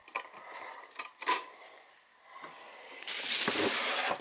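Scattered light clicks and one sharp knock, then a rustling hiss that swells from about three seconds in: handling noise and footsteps from someone carrying a handheld camera through a dark doorway.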